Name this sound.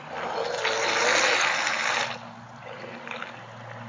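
model submarine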